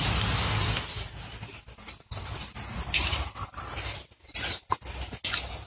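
Small birds chirping: a series of short, high chirps in a row, faint against a quiet background.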